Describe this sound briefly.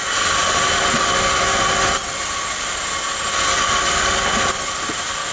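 Sawmill band saw running and cutting rubberwood: a steady high tone under the rough hiss of the blade in the wood.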